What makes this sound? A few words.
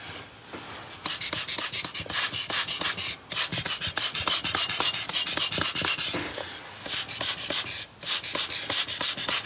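blowing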